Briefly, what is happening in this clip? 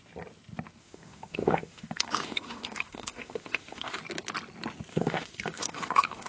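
Close-up mouth sounds of brown sugar bubble tea being sucked up a wide straw: irregular slurps of milk tea and tapioca pearls.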